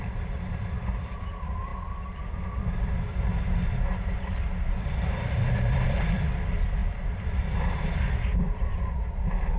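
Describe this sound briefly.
Wind rushing over the camera microphone of a paraglider in flight, a steady low rumble broken by about eight sharp knocks.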